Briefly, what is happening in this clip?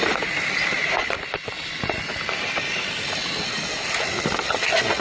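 Motorized toy train running.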